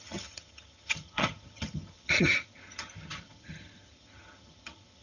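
A few knocks and scuffs from a trainer being pushed about as a cat tries to climb into it: one sharp knock about a second in, a short scuffle about a second later, then a few faint rustles.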